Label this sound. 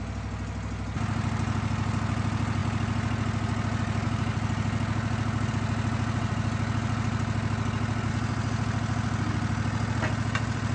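sawmill engine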